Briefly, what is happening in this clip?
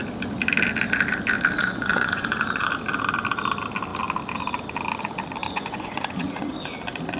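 Espresso from a Flair Neo manual lever espresso maker trickling into a glass shot glass during extraction.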